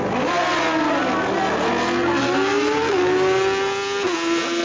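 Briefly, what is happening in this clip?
Two drag-racing motorcycles held at high steady revs on the starting line.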